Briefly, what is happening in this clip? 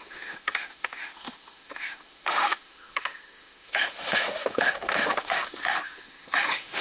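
Kitchen knife chopping jackfruit bulbs on a wooden cutting board: quick, irregular knocks in clusters.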